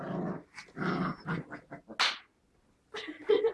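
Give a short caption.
White Großspitz puppies, about six and a half weeks old, growling and barking as they play-fight.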